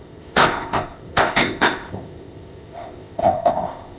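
Kitchen clatter while pie-crust dough is mixed by hand in a stainless steel bowl on a gas stove grate: a quick run of sharp knocks and clinks in the first two seconds, then a few more near the end.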